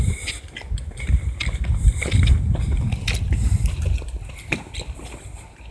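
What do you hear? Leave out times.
Footsteps along a forest path, with irregular sharp clicks and an uneven low rumble of movement on a handheld phone microphone.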